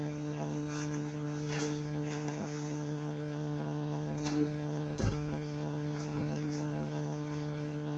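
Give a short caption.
Steady electrical mains hum.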